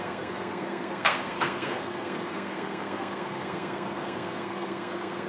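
Steady hum of a kitchen extractor fan, with a sharp clink about a second in and a lighter one just after.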